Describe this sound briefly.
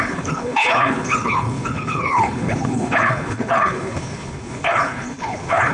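Dog barking repeatedly: about ten short barks, unevenly spaced, some sliding down in pitch like a yelp.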